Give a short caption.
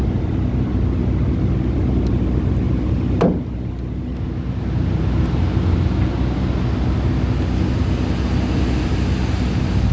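Steady low mechanical rumble.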